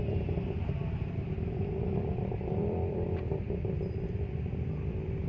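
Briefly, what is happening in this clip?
Busy street crowd and traffic.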